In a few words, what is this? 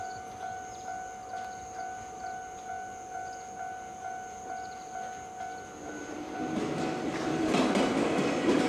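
train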